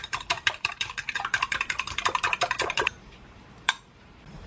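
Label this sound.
food preparation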